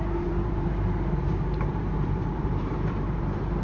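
Steady low rumble of background room noise, with a faint hum early on and a few faint clicks.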